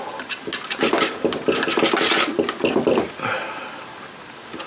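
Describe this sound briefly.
Metal palette knife scraping, tapping and clicking against a palette as thick oil paint is mixed, in repeated bursts with short pauses.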